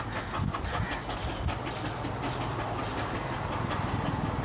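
1855 EIR 21 steam locomotive and its coach moving away along the track: rapid clicks of wheels over rail joints, with a few heavier thumps in the first two seconds, over a steady hiss and rumble.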